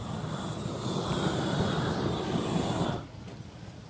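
Pressure washer spraying water, a loud rushing hiss with a steady high whine, cutting off suddenly about three seconds in.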